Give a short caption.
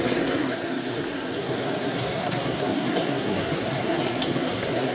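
Egg-coated fish fillets frying in hot oil in a wok, a steady sizzle.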